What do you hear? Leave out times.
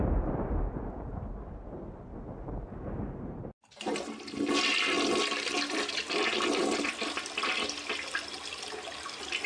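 A low rumble fading away.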